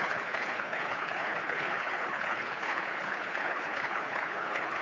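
Steady applause from the members of a parliamentary chamber, many hands clapping together.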